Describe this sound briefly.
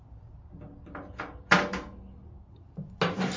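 Bolts being fitted and tightened on a furnace blower's motor bracket and fan housing: a series of short scrapes and knocks.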